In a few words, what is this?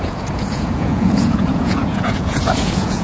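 dog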